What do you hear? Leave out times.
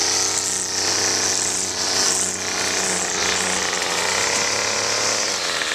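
Gas string trimmer running as it cuts grass, its small engine dipping and rising in pitch as it is throttled.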